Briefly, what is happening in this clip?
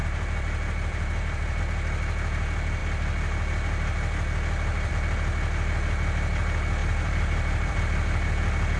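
Heavy vehicle engine idling with a steady low rumble.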